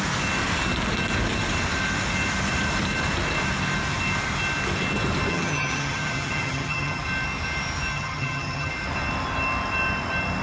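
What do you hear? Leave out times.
Distant train approaching: a steady low rumble.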